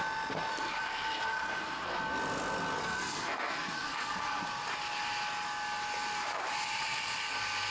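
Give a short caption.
Gas hissing with a steady high whistle as it is fed through a hose into the converted gas-cylinder chamber of a homemade spud gun. A few short clicks and knocks of handling sound over it.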